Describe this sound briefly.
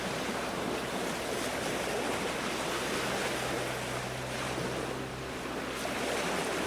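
Small waves lapping on a river shore, with wind buffeting the microphone.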